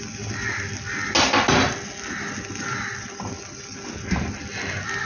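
Metal tongs clinking twice against an iron tawa, two quick ringing strikes about a second in, over a faint steady hiss from the hot griddle.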